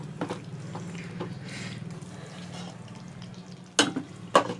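A spatula stirring thick chicken masala in a pan on the stove, with small scraping clicks and a light sizzle. Two sharp knocks come about four seconds in, the spatula striking the pan.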